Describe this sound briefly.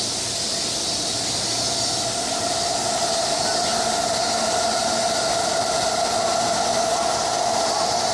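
Outdoor garden ambience: a steady high buzzing hiss throughout.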